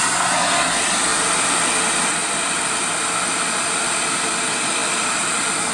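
Hand-held hair dryer running steadily, blowing air with an even hiss.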